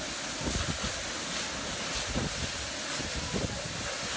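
Steady rushing of a waterfall falling close by onto rocks, with a few brief low buffets of wind on the microphone.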